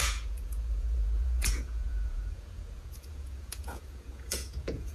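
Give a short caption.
A handful of sharp clicks and taps from the Insta360 Flow gimbal's magnetic phone clamp being fitted and handled, over faint handling rumble.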